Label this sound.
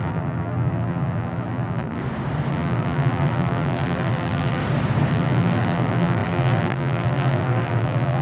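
traffic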